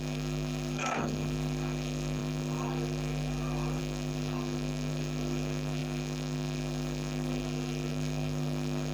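Steady electrical mains hum with a low buzzing tone. A brief clatter comes about half a second in.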